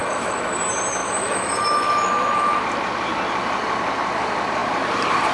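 Steady street traffic noise with a low hum of idling motor vehicles, and a brief thin high tone about one and a half seconds in.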